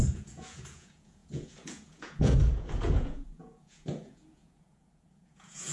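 Dull knocks and thumps of things being handled and set down on a tabletop, the loudest about two seconds in, with a few lighter knocks after it.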